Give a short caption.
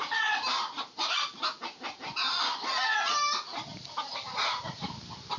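Chickens clucking, a steady stream of short calls one after another.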